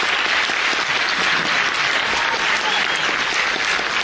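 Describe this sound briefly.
Theatre audience applauding steadily, a dense patter of many hands clapping at once.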